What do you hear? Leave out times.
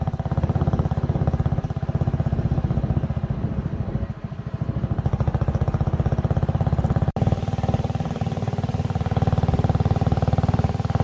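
Small tour boat's engine running steadily at cruising speed.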